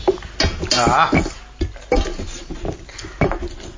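Close-miked eating with the hands: wet sucking and smacking on fish-head bones, and fingers scraping and tapping on steel plates, heard as a string of short sharp clicks. A brief voiced sound about a second in.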